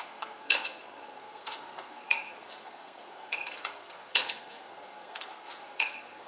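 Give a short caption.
Ceramic and brass grasshopper escapement ticking.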